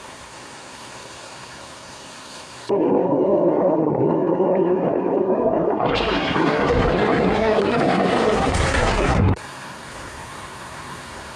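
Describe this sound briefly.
Creek water pouring over sandstone ledges and small waterfalls, a steady rush with no other sound.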